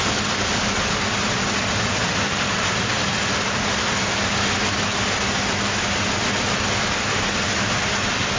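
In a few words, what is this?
rain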